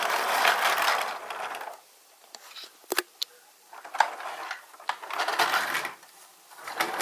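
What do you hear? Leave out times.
Plastic wheels of a brick-built toy truck and trailer rolling over a wooden tabletop in several short pushes.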